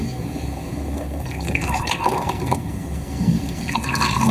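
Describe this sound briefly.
Freshly brewed coffee being poured into cups in several short spells, a faint trickling and dripping.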